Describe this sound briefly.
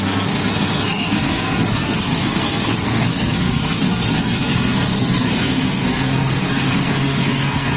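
A city tram running past on the street: a steady low motor hum over road and rail noise.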